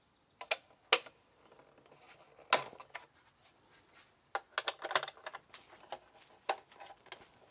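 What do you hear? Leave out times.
Hand ratchet clicking in quick runs as the 10 mm engine cover bolts are loosened, with scattered clinks of the tool and metal bolts.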